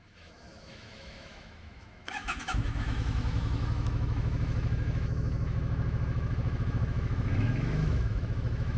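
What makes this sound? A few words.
motorcycle engine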